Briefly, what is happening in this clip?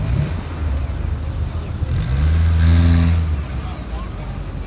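Street traffic.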